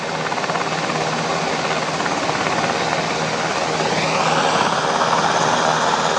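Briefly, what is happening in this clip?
UH-60 Black Hawk helicopter running on the ground, with steady rotor and twin-turbine noise.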